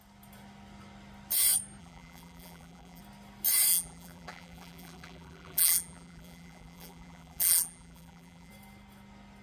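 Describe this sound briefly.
Electric chainsaw sharpener, its grinding wheel brought down on the teeth of a sawmill bandsaw blade one after another.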